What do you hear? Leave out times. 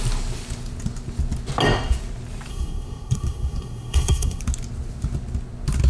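Irregular light clicks and taps of hands and utensils handling pizza toppings, spreading them over the crust.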